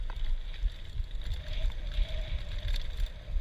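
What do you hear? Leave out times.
Wind buffeting the microphone of a camera on a mountain bike ridden over a rough grass and dirt track, with steady tyre rumble and small rattles and clicks from the bike over the bumps.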